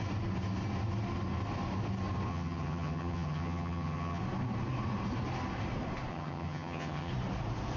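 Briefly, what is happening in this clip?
Hakodate city streetcar running, heard from inside the car: a steady low rumble, with a thin motor whine that slowly rises in pitch as the tram gathers speed.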